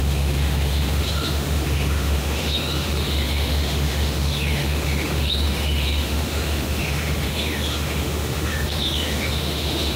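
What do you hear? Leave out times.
Many small birds chirping and twittering throughout, over a steady low hum.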